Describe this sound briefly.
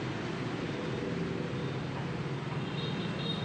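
Steady street traffic noise from motorbikes and cars running past.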